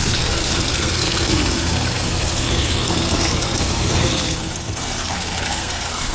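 Water trickling and pouring steadily in a home aquarium, easing slightly near the end.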